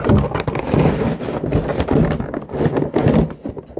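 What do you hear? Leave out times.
Figure packaging being handled and opened: clear plastic crinkling and rustling, broken by irregular sharp knocks and thunks of the cardboard box and plastic blister tray.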